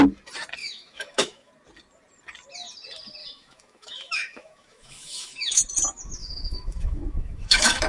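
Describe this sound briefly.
ATX RS 500 Power Prowler weight sled being pushed across the ground.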